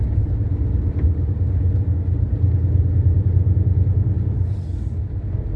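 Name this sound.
truck engine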